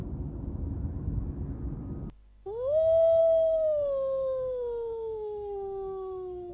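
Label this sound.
wolf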